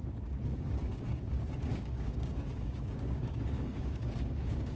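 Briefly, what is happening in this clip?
Vehicle driving along a dirt road, heard from inside.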